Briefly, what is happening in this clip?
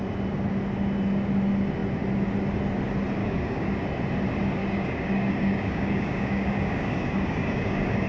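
E7 series shinkansen pulling out of the station and gathering speed past the platform, a continuous rolling rush of the train.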